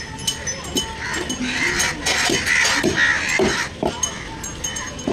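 Heavy sickle-shaped chopping knife hacking into a large katla fish head on a round wooden chopping block. There is a run of sharp chops about halfway through and one more near the end.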